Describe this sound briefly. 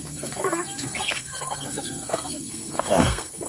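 A flock of Filipino native chickens clucking while feeding, with a busy run of short, high, falling peeps over the clucks.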